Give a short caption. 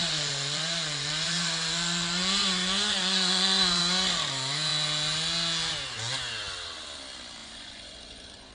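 Chainsaw running at high revs, its pitch wavering up and down as it cuts into a spruce.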